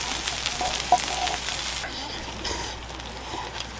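A pot of budae-jjigae boiling on a portable gas stove, hissing and bubbling steadily. The hiss drops off sharply about halfway through, and a few light clinks of a ladle against steel pots and bowls follow.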